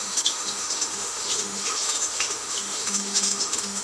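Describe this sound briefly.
Battered bottle gourd (lauki) pakoras shallow-frying in hot oil in a steel kadhai: a steady sizzle full of fine crackles.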